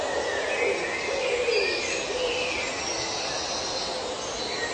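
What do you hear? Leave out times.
Forest ambience of calling animals.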